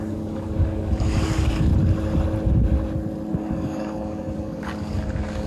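A distant engine drones steadily at an unchanging pitch, with gusts of wind buffeting the microphone.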